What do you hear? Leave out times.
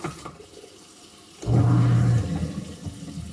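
Kitchen faucet running into a sink during hand dishwashing, with scattered clinks of dishes.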